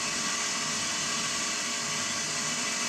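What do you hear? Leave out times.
CNC milling machine cutting aluminium under flood coolant.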